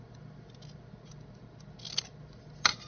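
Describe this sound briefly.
Scissors snipping through coloured paper in short, scattered cuts, a few snips at a time.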